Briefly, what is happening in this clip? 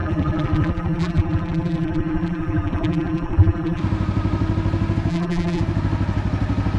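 Engine of an MT8-070 MINI single-axle walking tractor running steadily while pulling a ZP-130 plow.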